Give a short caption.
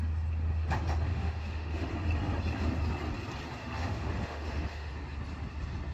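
DB class 362 diesel shunting locomotive running light past, its diesel engine's low hum swelling as it comes close and fading as it moves away. Its wheels click over the rail joints as it passes.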